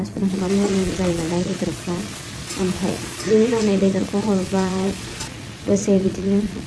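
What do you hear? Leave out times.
Broiler chicken frying in hot oil in an iron wok, sizzling, with a metal spatula stirring and scraping against the pan. A person's voice, rising and falling in pitch, runs over much of it in short stretches.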